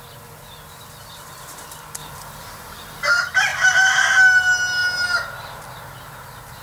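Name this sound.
rooster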